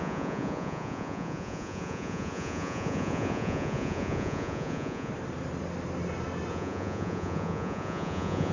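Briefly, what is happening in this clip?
Steady road-traffic noise with a low hum underneath.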